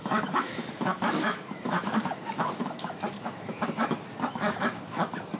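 Young ducks calling, a steady run of short, irregular quacks overlapping one another.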